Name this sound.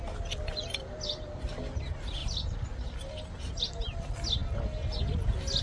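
bird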